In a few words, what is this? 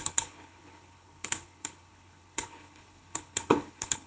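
computer mouse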